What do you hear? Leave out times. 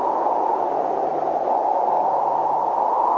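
Ambient drone opening a soundtrack: a soft, muffled rushing noise that swells and eases slowly, over a steady low hum.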